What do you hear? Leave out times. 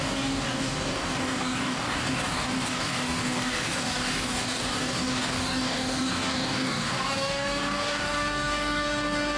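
Claas Jaguar 940 self-propelled forage harvester chopping maize, with a tractor and silage trailer running alongside: a loud, steady machine drone and whine.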